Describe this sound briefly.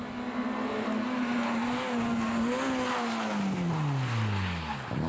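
Renault Clio RS Ragnotti rally car's two-litre four-cylinder engine revving hard on a tarmac stage, its pitch climbing in steps through the gear changes and dropping sharply under braking and downshifts.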